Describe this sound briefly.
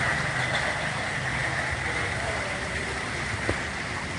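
Steady outdoor background noise with a low hum and a high hiss.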